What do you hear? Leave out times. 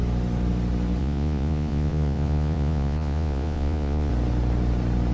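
A steady low droning hum made of several held tones, unchanging throughout.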